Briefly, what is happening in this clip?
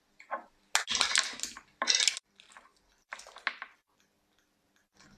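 Clicks and rustles of food being handled.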